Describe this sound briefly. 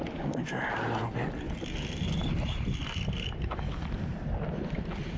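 A Shimano Curado DC baitcasting reel being cranked on a lure retrieve, with ticking and knocking from the reel and rod handling over a steady rumble of wind on the microphone.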